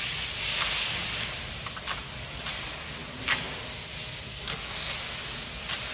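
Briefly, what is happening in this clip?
Steady low workshop hum with a handful of short, sharp clicks and clacks from a Konica Minolta bizhub C308 copier's parts and a hand tool being handled as the machine is taken apart.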